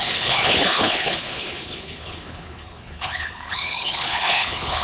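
Arrma Outcast RC truck running, with tyre and drivetrain noise and an electric motor whine that rises briefly a little past halfway. The driver takes the truck's center differential to be broken.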